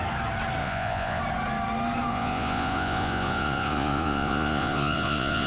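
Drift car sliding, its engine revving and its tyres squealing, with the engine pitch climbing several times in the middle.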